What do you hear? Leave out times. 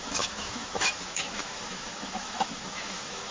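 Cleaver chopping red chillies on a round wooden chopping board.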